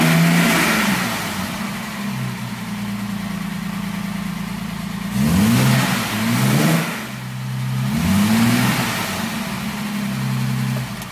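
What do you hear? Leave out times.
1965 Mercedes-Benz 230SL's fuel-injected straight-six idling, heard from the driver's seat, and blipped with the throttle several times, often two revs close together, each rising and falling back to idle.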